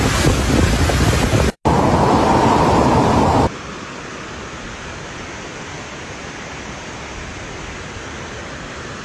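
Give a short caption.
Rushing muddy floodwater, loud and rough, with wind buffeting the microphone.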